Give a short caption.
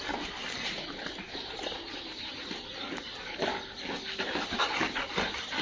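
Several dogs barking now and then over a busy background of clicks and knocks.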